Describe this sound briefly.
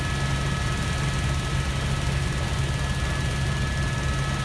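Tour helicopter's engine and rotors running steadily in cruise, heard from inside the cabin: a loud, even low rumble with a few faint steady whining tones above it.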